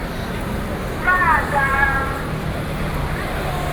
Nanyang Street, Taipei - soundwalk
soundwalk, Sony PCM D50 + Soundman OKM II
台北市 (Taipei City), 中華民國, 1 May 2013, ~18:00